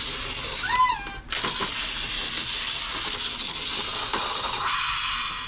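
A cat meows once, a short call that rises and falls, about a second in, over a steady high whirring hiss. A few light knocks follow, and the whirr grows louder for a moment near the end.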